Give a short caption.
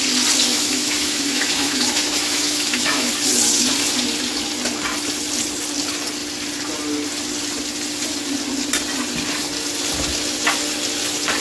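Pieces of chicken breast sizzling steadily as they fry in a skillet, with a few sharp clicks of metal tongs against the pan as they are turned. A steady low hum runs underneath.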